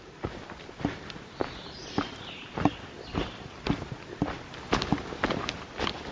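A hiker's footsteps in trail shoes on a dirt forest path, at a steady walking pace of about two steps a second.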